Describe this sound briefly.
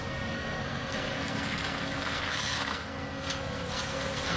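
Diesel land-clearing machine working under load: a steady engine and hydraulic drone with a constant high whine, and repeated loud crunching of brush and wood.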